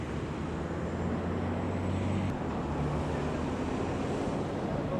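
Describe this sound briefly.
Toyota Crown police patrol cars rolling past slowly in a line, a steady engine and tyre noise that grows louder.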